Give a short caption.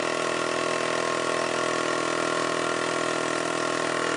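Snap-on PH3050B pneumatic air hammer running steadily with an even, unbroken buzz as it drives an old hardened-steel bushing out of a John Deere opener arm through a steel removal tool.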